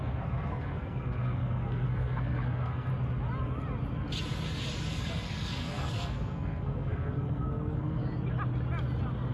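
A steady low motor hum, with a two-second burst of hiss about four seconds in.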